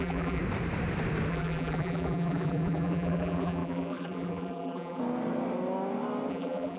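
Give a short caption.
Race car's engine running hard on track, its pitch climbing under acceleration and dropping back repeatedly as it shifts and lifts for corners.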